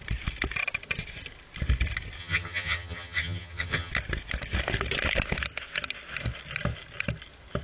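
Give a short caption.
Handling noise from a GoPro mounted on a foam toy plane being carried through tall grass: many sharp clicks and knocks.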